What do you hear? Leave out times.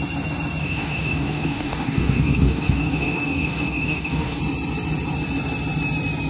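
Washing machine spinning up.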